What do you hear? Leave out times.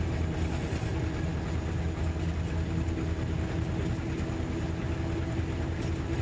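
John Deere 630's two-cylinder engine running steadily while mowing with a LandPride finish mower. The tone stays even throughout.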